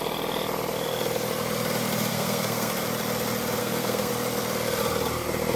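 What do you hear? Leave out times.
KTM 85 single-cylinder two-stroke engine in a custom quad bike, running steadily, with the level holding even throughout.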